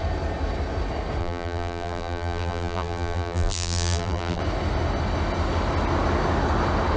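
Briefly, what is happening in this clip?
Diesel road-switcher locomotives rolling slowly past at close range, their engines running with a deep steady drone and steel wheels squealing lightly on the rails, growing louder as they draw alongside.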